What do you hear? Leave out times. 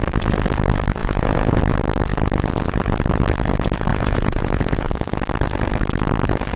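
Steady, harsh, heavily distorted noise at full loudness, clipped throughout with no clear pattern or beat.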